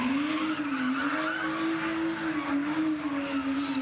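Car engine held at high revs, its pitch wavering slightly, with tyres squealing as the car spins its wheels.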